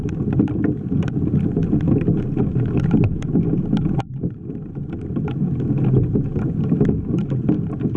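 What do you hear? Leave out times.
Hailstorm pelting down: a dense, muffled rush of falling hail and rain, broken all through by sharp ticks of hailstones striking close to the camera.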